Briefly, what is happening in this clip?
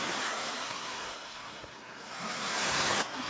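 Small waves washing in on a sandy beach, the surf swelling and easing several times.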